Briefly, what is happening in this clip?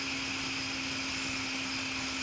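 Suzuki Katana motorcycle engine running through a Super Combat aftermarket muffler, holding a steady, even pitch with no revving or gear changes.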